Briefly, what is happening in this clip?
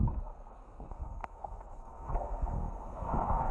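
Muffled sloshing and gurgling of shallow sea water around a camera held under the surface, dulled by its waterproof housing, with small knocks and swells.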